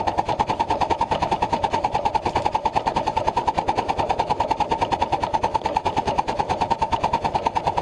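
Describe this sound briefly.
Ride-on live-steam Pacific locomotive running with its passenger train: a fast, steady, unbroken clatter heard from on board.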